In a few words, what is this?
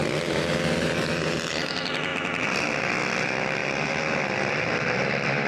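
quad engine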